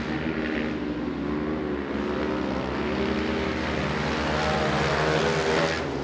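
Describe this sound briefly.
Two speedway racing quads (ATVs) at racing speed on a dirt oval, their engines revving. The engine note rises and falls again and again as they accelerate and ease off.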